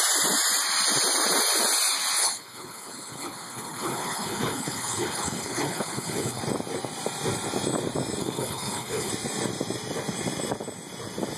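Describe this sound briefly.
Milwaukee Road 261, a 4-8-4 steam locomotive, pulling away with its cylinder cocks open: loud steam hiss that swells and dips in a slow rhythm with the drivers.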